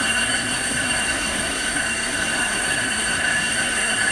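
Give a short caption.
Steady helicopter engine and rotor noise: a high turbine whine with several steady tones over a constant rushing hum, unchanging throughout.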